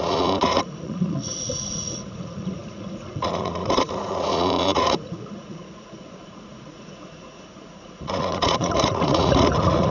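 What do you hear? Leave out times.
Scuba diver's regulator breathing underwater: hissing inhalations alternating with bubbling exhalations in uneven rounds.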